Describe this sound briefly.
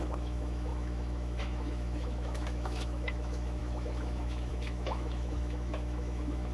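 Steady low electric hum with faint bubbling and trickling water from an aquarium's air-driven sponge filter and bubbler, with a few small clicks.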